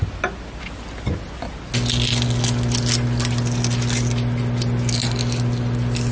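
A microwave oven humming steadily, starting about one and a half seconds in, while the shell of a boiled egg is cracked and peeled off with crisp crackling and snapping.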